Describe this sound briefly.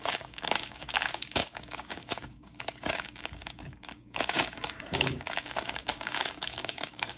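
Plastic wrapper of a Panini Prizm football hanger pack being torn open and crinkled by hand: a dense run of sharp crackles and rustles with a couple of brief lulls.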